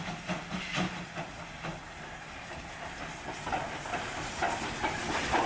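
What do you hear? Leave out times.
Polish 0-8-0T Slask class TKp steam tank locomotive arriving along the platform, growing louder as it passes close.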